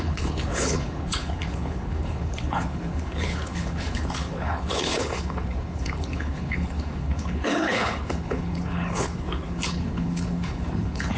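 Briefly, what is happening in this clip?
Close-up eating sounds of spicy braised fish: wet chewing and mouth noises, with chopsticks clicking against the fish and bowl.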